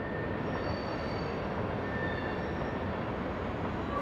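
Railway train rolling, a steady rumble with thin, high wheel squeals held for a second or so at a time.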